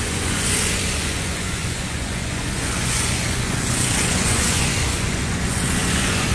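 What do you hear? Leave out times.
Steady road traffic noise: a continuous low rumble with a few swells of hiss from passing vehicles.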